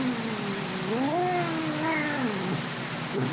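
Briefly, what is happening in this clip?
Domestic cat meowing in long, wavering yowls that rise and fall in pitch.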